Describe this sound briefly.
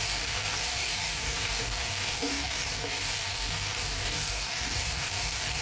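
Ginger-garlic-chilli paste and cumin seeds frying in hot oil in a kadai, a steady sizzling hiss. A slotted spoon stirs it, with a few clinks.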